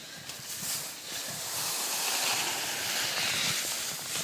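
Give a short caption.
Wind rushing over the microphone and the hiss of sliding over snow during a descent down a ski run.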